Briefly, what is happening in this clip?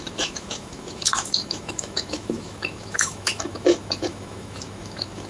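Close-miked chewing and mouth sounds of a person eating rice and egg curry by hand: soft, wet clicks and smacks scattered irregularly, a few at a time with short pauses between.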